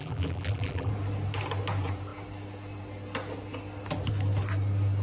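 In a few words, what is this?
electrical hum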